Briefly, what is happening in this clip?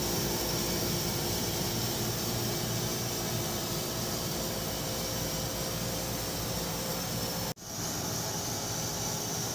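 Refrigeration condensing unit running during an R-404A refrigerant charge: a steady rushing noise over a low, even hum.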